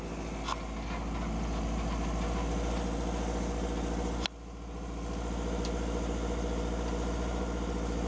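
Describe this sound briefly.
Subaru EJ207 2.0-litre turbocharged flat-four engine of a sand rail, running under light throttle while the rail is driven.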